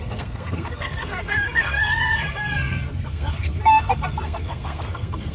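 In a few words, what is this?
rooster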